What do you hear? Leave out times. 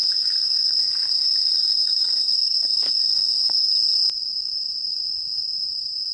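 Night insects, crickets among them, singing in a steady, unbroken high-pitched chorus.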